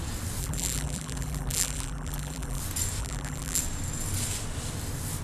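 Freshly roasted coffee beans stirred with a spoon in a metal sieve, a dry rustling scrape about once a second, over the steady hum of an electric fan blowing on them to cool the beans and stop the roast.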